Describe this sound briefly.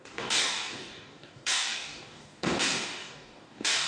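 Prop lightsaber blades clashing in a sparring duel: a string of about fourteen sharp clacks, some coming in quick runs of three or four. Each strike rings out with a short echoing tail.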